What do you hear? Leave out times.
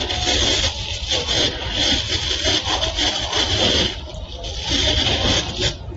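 Termiticide spraying from a hose-fed lance onto bare soil, a steady hiss broken now and then.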